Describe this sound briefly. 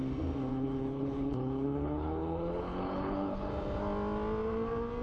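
Honda CBR1000RR-R Fireblade's inline-four engine running hard through an SC Project CRT exhaust while riding, its revs climbing and dropping with throttle and gear changes.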